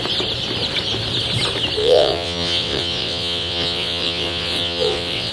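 Many young country chicks peeping continuously in a dense chorus of short, high, falling chirps. A single lower call stands out about one and a half seconds in.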